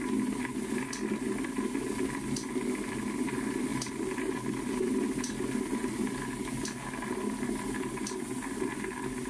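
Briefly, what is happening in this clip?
Motorized firework star roller running: the stars tumbling in the spinning drum make a steady rushing rattle over the motor's even hum. A light tick repeats at an even pace.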